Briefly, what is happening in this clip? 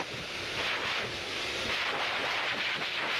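A vacuum cleaner with a grooming brush attachment running over a husky's coat, its rushing noise dipping and returning as it is pressed and lifted.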